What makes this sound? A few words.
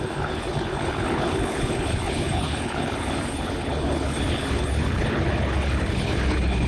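aircraft engine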